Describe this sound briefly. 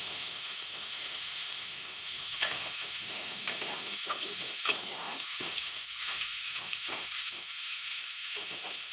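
Garlic, green chillies and sliced onion sizzling in hot oil in an aluminium pot: the baghar stage of aloo palak. A wooden spoon scrapes and knocks against the pot as it stirs, giving scattered clicks over the steady sizzle.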